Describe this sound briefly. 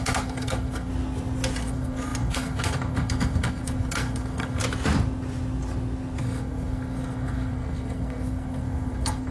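A Sony SLV701 VCR's P2 and P3 tape guides are scrubbed clean of debris while the mechanism turns, giving irregular sharp clicks and scrapes.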